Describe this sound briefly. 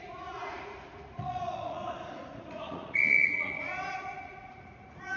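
Players' voices calling and shouting across a large indoor sports hall, with scattered knocks and thuds from the ball and play.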